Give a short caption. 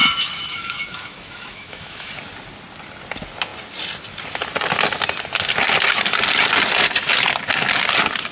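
Wood fire crackling and popping in a stone fireplace. Three louder spells of rustling and crumpling come from logs and dry fuel being handled.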